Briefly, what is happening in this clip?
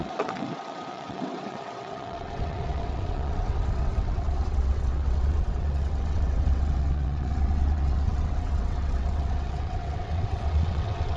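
Honda Acty kei truck's small three-cylinder engine idling steadily.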